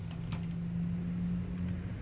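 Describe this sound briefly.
Scattered faint clicks and taps of a smartphone's circuit board being pressed and fitted into its plastic and metal frame, over a steady low hum.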